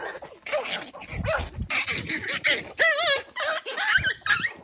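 Young puppies whining and yipping, a string of short high-pitched cries, some with a wavering pitch about three seconds in.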